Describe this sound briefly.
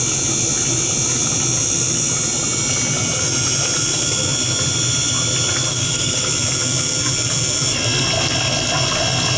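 A small circulation pump runs steadily while water streams from a tube into an acrylic tank and splashes.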